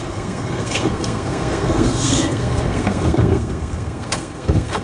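Interior of a stationary Eizan Electric Railway 'Kirara' train car at a platform: a steady low hum and rumble of the train's onboard equipment, with a few sharp clicks and knocks and a brief hiss about one and a half seconds in.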